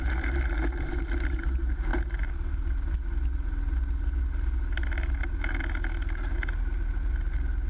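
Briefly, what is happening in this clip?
Snowmobile engine running at speed with wind rumble on the microphone.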